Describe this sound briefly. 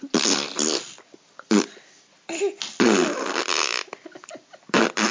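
Fart noises made by a person's mouth to amuse a baby.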